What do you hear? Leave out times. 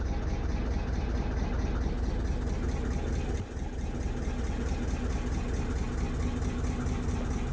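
Narrowboat's diesel engine running steadily under way at cruising speed, a low, evenly pulsing chug.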